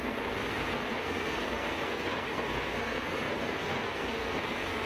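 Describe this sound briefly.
Gas turbine engine of a racing jet boat running flat out, a loud, steady, unbroken noise, heard from the open cockpit with wind and water rushing past.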